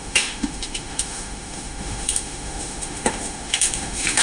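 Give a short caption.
Wood-fire crackling from a fireplace video played through a Philips 32PHS6808 TV's speakers: irregular sharp pops and snaps over a faint hiss.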